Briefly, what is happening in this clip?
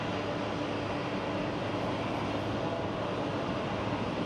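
Jet airliner engines running at taxi power, a steady broad rush of engine noise across the airfield.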